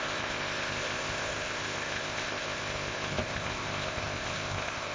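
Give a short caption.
BMW 3 Series engine idling steadily under the open hood, with the air conditioning running.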